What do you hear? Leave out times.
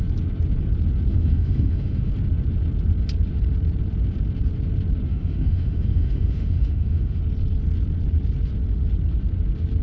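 Cabin noise of an Airbus A350-900 taxiing: a steady low rumble from its Rolls-Royce Trent XWB engines at idle and its wheels rolling, with a faint steady hum over it.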